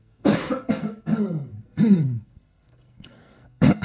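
A man coughing and clearing his throat in three voiced bursts over the first two and a half seconds, then starting again near the end. It is the cough of a voice that is giving out.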